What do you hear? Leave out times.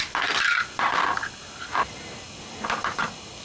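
Glock magazine parts being handled and fitted together by hand: the polymer body, coil spring, follower and floor plate give an irregular run of small clicks, snaps and scrapes.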